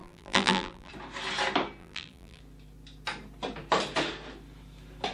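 Metal hard-drive trays being slid out of a QNAP NAS's drive bays, on rails that are a bit sticky: a string of clicks and knocks with short scraping slides, loudest about half a second in and again around three and a half seconds in.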